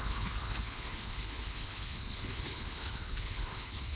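Steady high-pitched chorus of insects in a garden, an even shrill hiss with no let-up.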